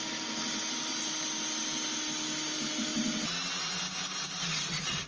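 Cordless drill running steadily under load as a bit bores through the metal jack mounting bracket and trailer frame. Its pitch steps down about two-thirds of the way through, and it stops shortly before the end.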